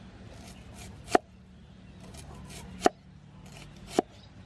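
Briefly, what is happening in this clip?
Kitchen knife slicing red shallots on a wooden chopping board.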